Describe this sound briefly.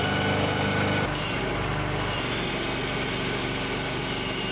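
Portable bandsaw mill's engine running steadily under load as the band blade cuts through a log.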